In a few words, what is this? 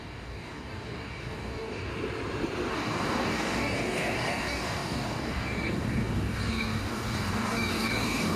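diesel train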